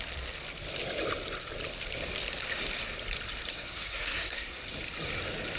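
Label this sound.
water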